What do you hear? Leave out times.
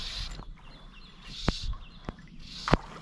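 Fly line swishing through the air during false casts.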